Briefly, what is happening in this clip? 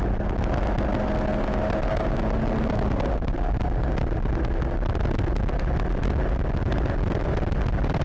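Nissan 240SX's 2.4-litre KA24DE four-cylinder engine, heard from inside the cabin, pulling hard on track: very loud.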